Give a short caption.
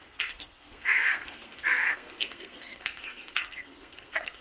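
A flock of house crows cawing.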